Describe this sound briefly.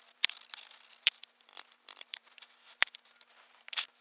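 Moulding sand being packed by hand into a wooden foundry flask and struck off flat, making scattered soft scrapes and rustles.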